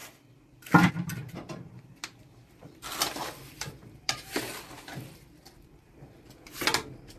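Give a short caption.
Bricks and stones being set in wet mortar.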